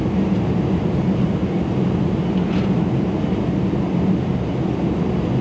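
Steady in-flight cabin drone of a Boeing 777-300ER at cruise: an even, low rumble of engine and airflow noise that holds constant throughout.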